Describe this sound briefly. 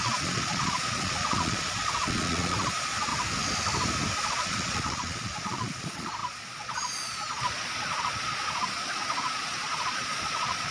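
Kuang Si waterfall's tiered cascades pouring, a steady rush of falling water.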